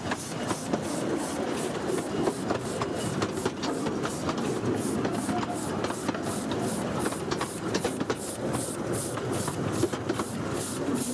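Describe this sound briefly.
A 15-inch gauge miniature steam train running, heard from the carriage right behind the locomotive.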